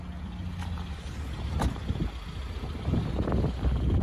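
A car door latch clicks once, about two seconds in. It is followed by low rumbling handling and wind noise on the phone's microphone.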